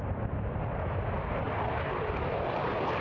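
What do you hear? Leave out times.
Jet engine noise from EA-18G Growlers, with their twin turbofans running at takeoff power, heard as a loud, continuous roar.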